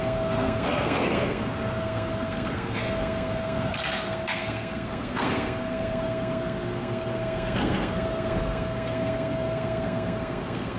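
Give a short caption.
Workshop background noise: a steady hum under a thin, high, steady tone that keeps cutting in and out.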